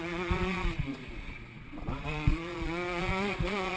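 Dirt bike engine heard on board under hard riding: the revs rise and fall, ease off for about a second, then pick up again and hold, with short low thumps from the rough track.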